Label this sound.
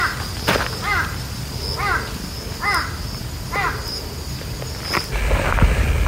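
animal call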